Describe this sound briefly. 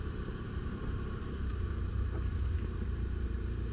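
Stels Guepard 850 ATV engine running under way, its pitch rising and falling as the throttle changes, with a deep steady rumble underneath.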